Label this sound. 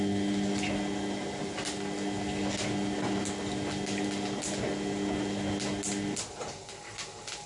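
appliance hum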